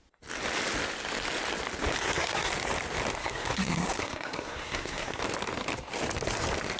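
Bubble wrap and packing paper crinkling and rustling as a doll is unwrapped by hand: a dense run of small crackles that begins about half a second in.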